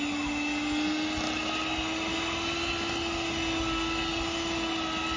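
Electric hand mixer running at a constant speed, its twin beaters whipping thick marshmallow mixture in a bowl. The motor gives a steady whine that rises very slightly in pitch.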